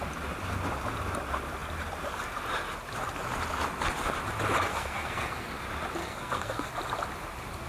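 Sea water lapping against shore rocks, under a low rumble of wind on the microphone that rises and falls. A few sharp clicks and knocks come around the middle.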